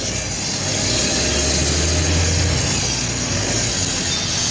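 Motor-vehicle engine noise over a steady street din. The low engine hum swells to its loudest about two and a half seconds in, then eases off.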